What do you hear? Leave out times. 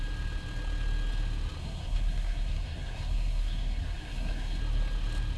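Piper PA-44 Seminole's twin piston engines running at low taxi power, a steady low drone heard from inside the cockpit.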